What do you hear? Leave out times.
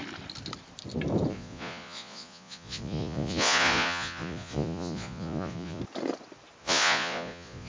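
Shotgun shots at flying doves: about eight sharp reports spread irregularly, none in a fast string.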